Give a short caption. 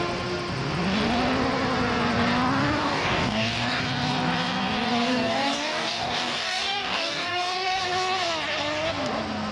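Autocross buggies racing on a dirt track, their engines revving hard and dropping back again and again through gear changes and corners, several cars overlapping.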